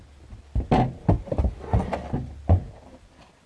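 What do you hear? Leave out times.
A horse's hooves striking wooden porch boards and the door threshold as it steps through a doorway: a string of irregular knocks.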